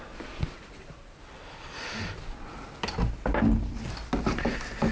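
Someone rummaging through items on a shelf in a small shed: faint handling and rustling, then several light knocks and clatters in the second half as objects are moved.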